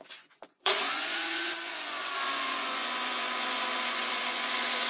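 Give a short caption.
A few clicks and knocks.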